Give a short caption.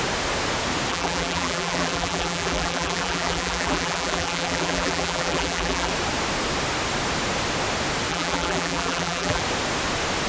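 Loud, steady static hiss that does not change.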